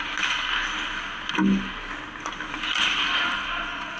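Ice hockey play: about five sharp clacks of sticks and puck, the loudest about one and a half seconds in with a short low ring after it, over a steady hiss.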